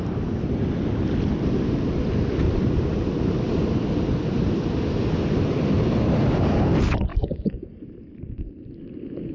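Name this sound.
ocean waves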